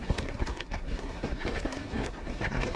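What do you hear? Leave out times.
Mountain bike descending a rough dirt trail: tyres rolling over rocks and roots, with the bike rattling and clattering in a constant run of sharp knocks over a low rumble.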